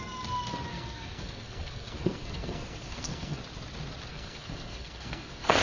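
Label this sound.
spray hiss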